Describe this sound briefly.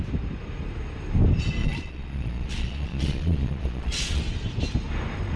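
Crane boom-hoist winch running as the boom is lowered, a steady low rumble with repeated high metallic squeals from the wire-rope drums and sheaves.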